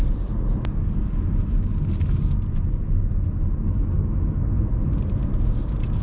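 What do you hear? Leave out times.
2024 Renault Symbioz E-Tech Full Hybrid driving on the road, heard from inside the cabin: a steady low rumble of tyres, road and drivetrain.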